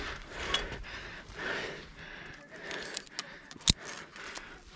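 A hiker climbing steep bare granite between steel cables: shoes scuffing and scraping on the rock, with scattered small clicks and one sharp click a little under four seconds in.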